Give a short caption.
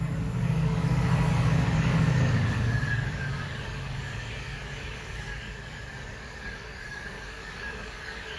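Intermodal container freight train passing at speed.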